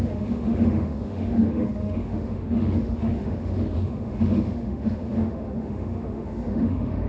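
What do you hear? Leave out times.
An electric commuter train running at speed, heard from inside the carriage: a steady rumble of wheels on rail with a low hum and a few faint clicks.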